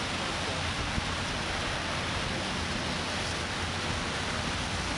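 Electric hair clippers buzzing with a low hum while shaving a head, under a loud, steady hiss.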